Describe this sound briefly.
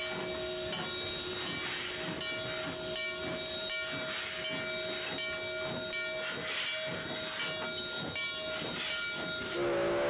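Narrow-gauge K-36 class 2-8-2 steam locomotive hissing steam.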